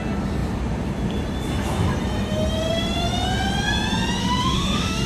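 Modern tram's traction motors and inverter whining as the tram starts off. The whine climbs steadily in pitch from about two and a half seconds in as it accelerates, over a low running rumble. A short beep sounds just after the start.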